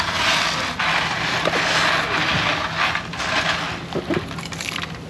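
Fillet knife scraping and crunching through the scaly head of a large grouper as the cheek is cut out, in several rasping strokes over about three seconds before it eases off.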